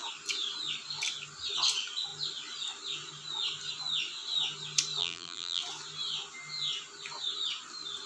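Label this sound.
bird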